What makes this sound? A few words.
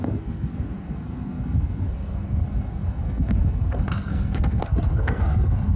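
wind noise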